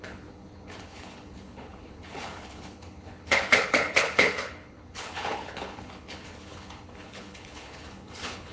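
Kitchen clatter: a quick run of about six sharp knocks some three seconds in, followed by fainter knocking and a last light knock near the end, over a low steady hum.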